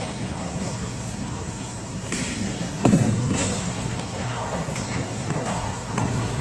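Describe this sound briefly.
Indistinct voices echoing in a large hall, with about six sharp thuds of thrown softballs scattered through.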